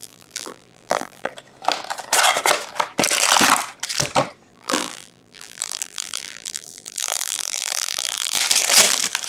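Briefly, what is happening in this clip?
Foil trading-card pack wrappers crinkling in irregular bursts as they are handled and one is torn open.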